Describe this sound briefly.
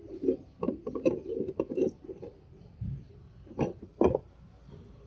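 Scattered light knocks and taps from a plastic basin of water being handled where it sits as a press weight.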